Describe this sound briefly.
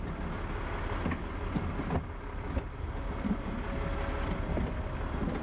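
Ram 4500 tow truck's engine idling with a steady low rumble, with a few light knocks as a heavy wooden order stand is shifted.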